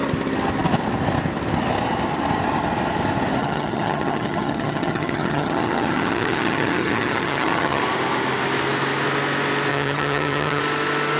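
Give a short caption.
Leaf blower running, blowing into the compressor inlet of a home-built T3/T4 turbocharger jet engine to spool it up for starting.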